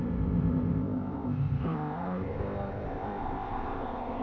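Yamaha FZ-09 three-cylinder engine under throttle. Its note dips briefly about one and a half seconds in, then climbs steadily as the front wheel comes up into a wheelie, with wind rush on the helmet microphone.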